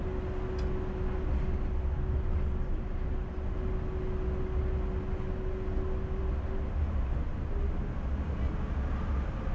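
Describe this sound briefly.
Yurikamome rubber-tyred automated guideway train running at speed, heard inside the front of the car.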